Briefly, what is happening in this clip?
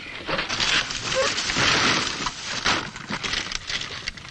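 Ramshackle wooden hen house collapsing.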